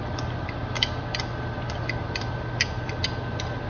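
Light, scattered clicks and taps of a plastic spoon against a glass jar as thick garlic-ginger paste is scooped out, over a steady low hum.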